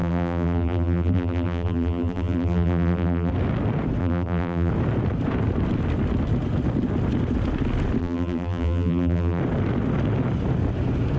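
Heavy wind rumble on the helmet-mounted microphone, mixed with a dirt bike's engine running steadily at riding speed on a dirt track.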